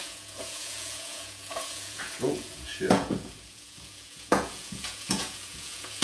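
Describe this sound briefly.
Spatula stirring chopped onions frying in olive oil in a pan: repeated scrapes and taps of the spatula over a steady sizzle.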